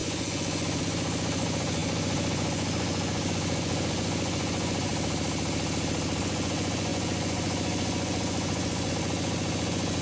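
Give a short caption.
Large vertical band sawmill running steadily, its band blade sawing pine with a constant machine hum under a dense hiss.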